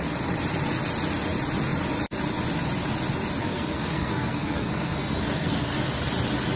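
Steady rushing roar of a gas burner under a large aluminium pot of mutton frying in oil.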